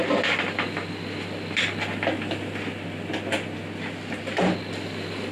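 Hands working at the back of a PC case: a series of light clicks and knocks, the sharpest about four and a half seconds in.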